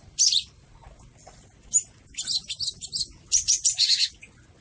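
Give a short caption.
Caged glatik wingko (cinereous tit) singing: bouts of high, quick chirping phrases and rapid trills.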